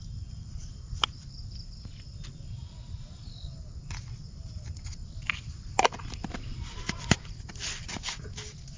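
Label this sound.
bait mixing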